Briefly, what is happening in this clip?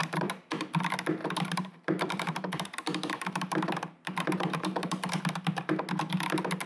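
Continuous typing on an NCR80 mechanical keyboard with stock, unlubed Strawberry Jelly tactile switches, a carbon fiber plate, case foam and PBT Cherry-profile keycaps: a dense stream of keystroke clacks with a few short pauses.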